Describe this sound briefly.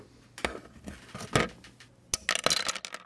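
Small diecast and plastic model-car parts knock and click against a plastic bucket.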